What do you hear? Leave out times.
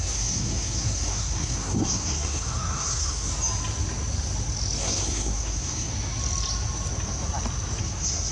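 Steady high-pitched insect drone from the forest undergrowth, pulsing slightly, with a few faint short chirps and small clicks over a low rumble.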